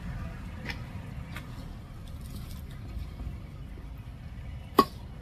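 Steady low background rumble with a few faint ticks, and one short, sharp knock about four and a half seconds in, from handling while planting.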